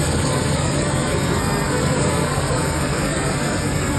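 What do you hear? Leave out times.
Tetra Pak aluminium-film pelletizing line running: steady machinery noise with a low hum from the conveyor, feeder and vibrating screen.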